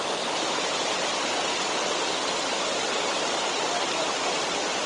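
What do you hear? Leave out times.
Steady rush of stream water running over rocks, an even, unbroken hiss at a constant level.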